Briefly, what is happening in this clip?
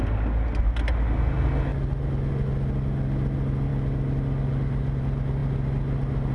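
Robinson R44 helicopter's six-cylinder Lycoming piston engine and rotor running, heard from inside the doorless cabin as a steady, even drone with a low hum.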